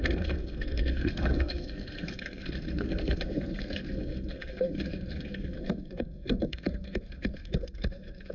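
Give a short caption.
Underwater sound heard through a diving camera's housing: a low water rumble.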